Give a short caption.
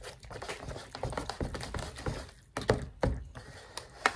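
Chopsticks stirring instant noodles in a paper cup: irregular clicks and scrapes against the cup wall.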